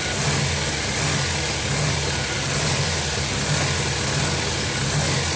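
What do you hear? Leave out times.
1968 BSA Thunderbolt's 650 cc parallel-twin engine running steadily at idle on a 32 mm Mikuni carburettor fitted in place of its worn Amal, idling nicely.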